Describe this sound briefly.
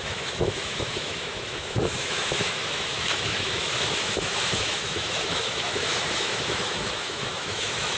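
Wind blowing across the microphone over the sound of sea waves and surf, with occasional brief low thumps from gusts hitting the mic.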